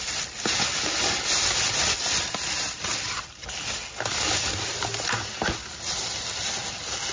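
Thin plastic grocery bag rustling and crinkling as it is pulled off food containers, with a couple of sharp plastic clicks a little past the middle.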